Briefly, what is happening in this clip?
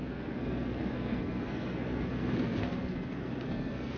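Highway traffic: heavy vehicles running past with a steady engine rumble and tyre noise.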